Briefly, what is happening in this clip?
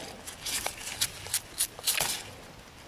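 Gloved hands rustling and crackling through dry moss, twigs and leaves of the forest floor while picking and cutting chanterelles, in irregular bursts with sharp snaps and clicks.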